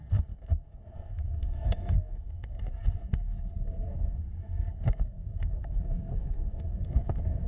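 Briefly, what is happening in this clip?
Wind buffeting an action camera's microphone on a paraglider in flight: a heavy, loud rumble with frequent sharp pops as gusts hit the mic, over a steady mid-pitched hum.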